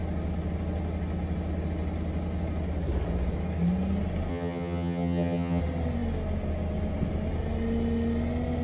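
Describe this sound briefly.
Onboard sound of an Alexander Dennis Enviro 200 MMC single-deck bus's diesel engine heard from inside the saloon. It runs with a steady low drone.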